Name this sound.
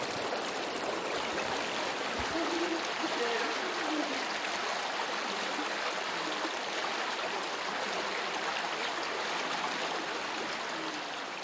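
flowing water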